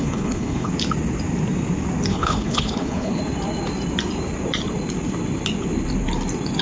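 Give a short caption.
A person chewing a mouthful of rice and chicken curry with the mouth closed.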